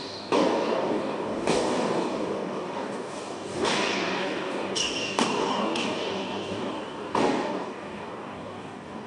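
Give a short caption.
Tennis rally.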